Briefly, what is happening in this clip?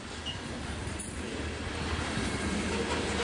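Loaded coal hopper cars of a freight train rolling past close by: steel wheels running on the rails in a loud, continuous noise, with a few brief dips in level.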